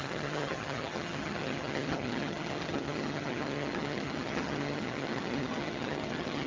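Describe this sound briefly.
Riding aboard a San Francisco cable car: a steady, loud rumble and clatter of the moving car and street traffic, with passengers' voices in the background.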